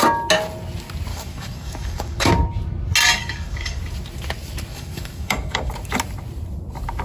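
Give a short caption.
Scattered metallic clinks, clicks and knocks of a socket wrench and extension working the bolts of a small engine's sheet-metal muffler guard, with a few short ringing taps.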